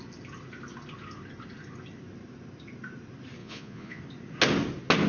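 Black plastic cover of a darkroom processing sink being lowered shut: two loud clattering knocks, one after the other, near the end. Before them, faint light ticks as the paper is handled.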